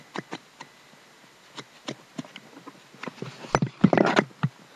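Scattered light taps and clicks, then a brief cluster of loud knocks and rustling about three and a half seconds in.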